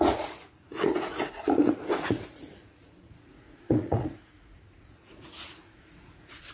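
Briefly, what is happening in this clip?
Cotton-gloved hands handling a cardboard watch box.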